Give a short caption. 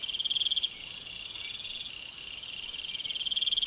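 Night-time insect chorus: crickets keep up a steady high-pitched trill.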